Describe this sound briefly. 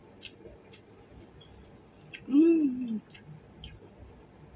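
Eating sounds.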